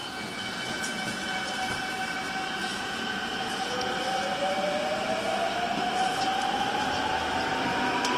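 Daejeon Metro Line 1 subway train pulling away from a station, heard from inside the car. The electric traction motors give a whine that starts climbing in pitch about three and a half seconds in and keeps rising as the train speeds up. Under it, the running noise slowly grows louder.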